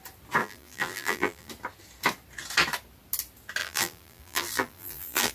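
Acetate sheet and card being handled and pressed into place on a paper-craft box: irregular crinkles and clicks, with the loudest cluster near the end.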